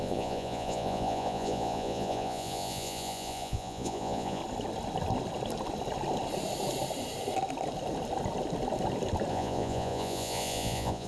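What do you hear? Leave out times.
Scuba exhalation bubbles from a regulator heard underwater.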